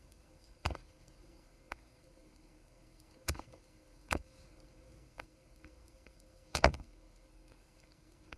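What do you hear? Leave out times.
Fingers tapping on a phone close to its microphone.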